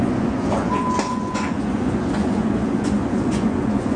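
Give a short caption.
Alstom Citadis tram at a standstill, heard from the cab: its onboard equipment hums steadily.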